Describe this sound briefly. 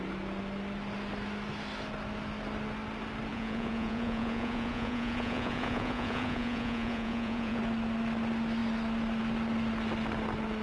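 Toyota MR2 Turbo's turbocharged four-cylinder engine heard from inside the cabin under acceleration out of a slow corner.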